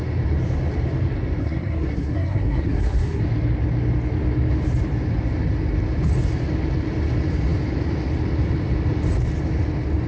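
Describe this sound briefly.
Car driving, heard from inside the cabin: a steady low rumble of engine and tyres with a constant hum, and a few light ticks.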